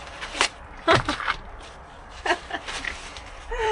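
A few short knocks and clicks as things are handled, the loudest about a second in, then a woman's voice sliding down in pitch in a dismayed "oh" near the end.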